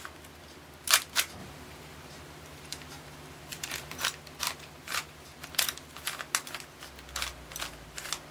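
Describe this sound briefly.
Plastic Rubik's Cube being solved by hand: its layers are turned in quick irregular runs of sharp clicks and clacks, with short pauses between runs.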